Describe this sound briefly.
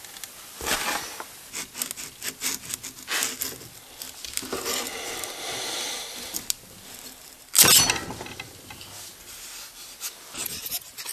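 3D prints being scraped and pried off a removable printer build sheet with a spatula: bouts of scraping.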